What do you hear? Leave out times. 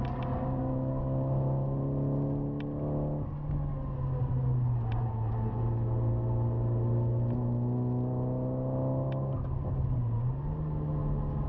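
Nissan 200SX's turbocharged four-cylinder engine heard from inside the cabin under hard driving, the revs climbing and dropping several times as it is driven through corners and shifted, over a steady low rumble of road and tyre noise.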